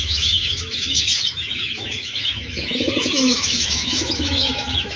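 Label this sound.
pigeon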